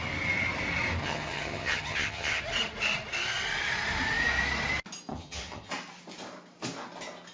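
Small electric motor of a toy ride-on truck whining as it drives, its pitch dipping and then rising. It cuts off suddenly about four and a half seconds in, leaving a few faint knocks and scrapes.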